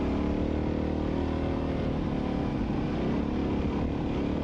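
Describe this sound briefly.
Dual-sport motorcycle engine running under throttle on a rough trail, its pitch rising and falling as the throttle is worked.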